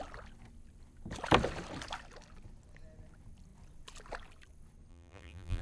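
A hooked largemouth bass splashing and thrashing at the water's surface beside a kayak, with the loudest splash about one and a half seconds in.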